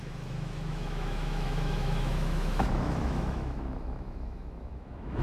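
A car's engine and tyres on a road, growing louder to a peak about halfway through and then fading, with a short sharp loud sound just before the end.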